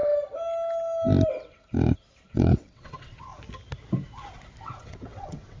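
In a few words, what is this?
chicken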